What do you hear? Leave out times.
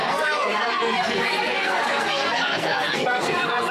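A packed crowd of people talking and calling out all at once, a steady, loud din of overlapping voices.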